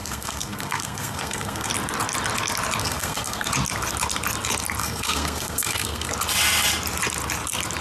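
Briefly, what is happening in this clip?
Border Collie chewing and gnawing a raw meaty bone.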